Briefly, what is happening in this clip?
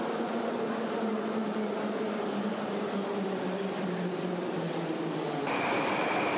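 Tashkent Metro train running, its motor whine slowly falling in pitch as it slows.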